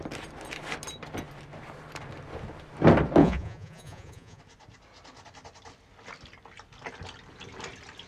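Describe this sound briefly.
Water splashing at a bathroom sink as a woman washes her face.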